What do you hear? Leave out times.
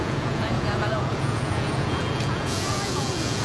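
Steady hum of street traffic.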